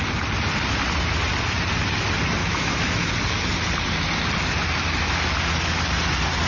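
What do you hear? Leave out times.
Fountain jets splashing into a pool, a steady rain-like hiss of falling water.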